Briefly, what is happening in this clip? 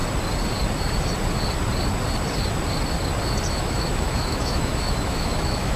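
Shallow, stony river flowing with a steady rush of water, under a continuous, rapidly pulsing high chirring of crickets.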